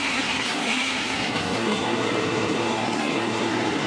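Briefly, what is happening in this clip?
Mobile wood chipper and the grapple loader feeding it, engines running hard over a constant rushing noise from the chipper.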